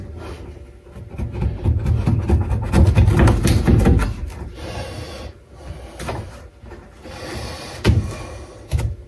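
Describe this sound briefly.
Irregular knocks, thumps and rubbing as carpet is handled and pressed into place on a car's floor pan, with a few sharp clicks.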